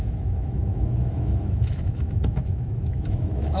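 Maruti Suzuki Alto 800's small three-cylinder engine and the road, heard from inside the cabin while driving: a steady low rumble.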